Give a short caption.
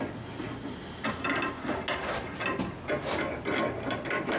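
Scattered clicks and knocks of the glued-up panel being handled in its bar clamps, two of them loud.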